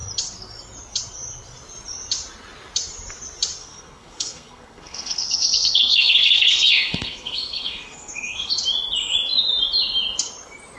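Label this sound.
bird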